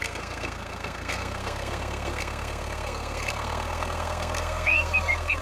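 Tractor engine running steadily with a rapid ticking beat, growing louder about a second in and again near four seconds. A few short high chirps come in near the end.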